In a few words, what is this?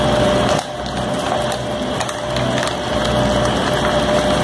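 washing machine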